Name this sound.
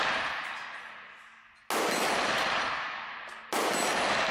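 shotgun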